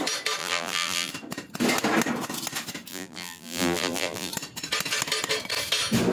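Thin metal kulfi mold tubes clinking and tapping against a tapered steel rod and each other as they are worked by hand: rapid, irregular small metallic knocks, easing off briefly a little past halfway.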